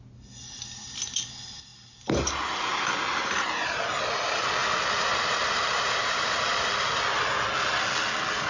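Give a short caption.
A few light clinks.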